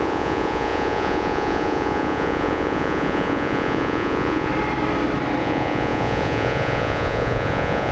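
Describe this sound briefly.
Sherp N 1200's 1.8-litre three-cylinder Doosan diesel engine running steadily under load as the amphibious UTV drives close by and climbs away, a steady drone with a high whine held over it.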